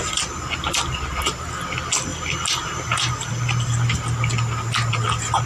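Close-miked eating sounds of rice and vegetable curry being eaten by hand from a steel plate: about eight sharp, irregular clicks and smacks, the loudest a little under and a little over three seconds in.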